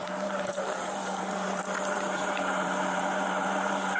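A steady low hum of an idling vehicle engine, holding one pitch throughout, with a few faint clicks over it.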